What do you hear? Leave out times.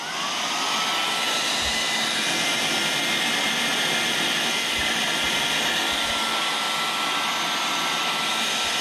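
Plastic clicks and knocks as the parts of a handheld vacuum cleaner are handled and fitted together.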